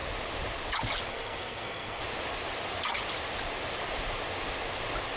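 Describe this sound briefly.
Steady rush of water pouring out of a fish-pond sluice gate.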